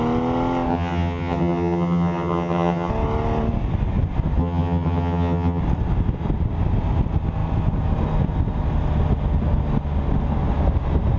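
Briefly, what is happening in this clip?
A 2003 Porsche 996 Carrera's flat-six engine through "Gundo-Hack" modified mufflers, accelerating hard.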